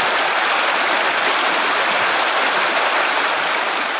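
Creek water rushing steadily, fading away near the end.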